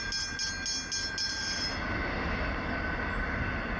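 Westinghouse hybrid level-crossing bell striking about four times a second, then stopping about one and a half seconds in as the crossing deactivates. The passing freight train's rumble goes on after the bell stops.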